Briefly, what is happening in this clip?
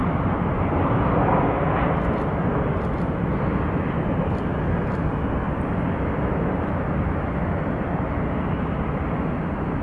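Airbus A350's Rolls-Royce Trent XWB jet engines running as it taxis.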